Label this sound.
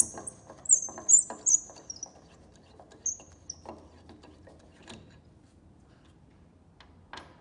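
tuning pin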